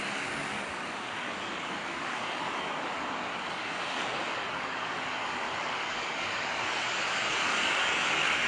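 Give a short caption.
Dense multi-lane road traffic.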